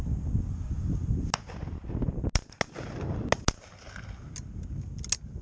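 Over-and-under shotgun firing: a loud shot about two seconds in, a second shot a moment later, and two more sharp cracks about a second after. Wind buffets the microphone before the shots.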